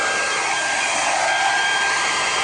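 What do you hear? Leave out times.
Hand-held hair dryer blowing continuously, pushing wet acrylic paint across a canvas: a steady rush of air with a high motor whine, its tone wavering slowly as it moves.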